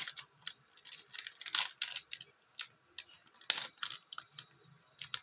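Foil-lined plastic dog-treat pouch (Pedigree Meat Jerky) crinkling and tearing as it is pulled open by hand: a string of irregular crackles and snaps.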